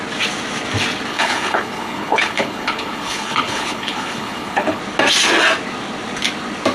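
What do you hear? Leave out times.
Kitchen dishes and utensils clinking and knocking in scattered light taps.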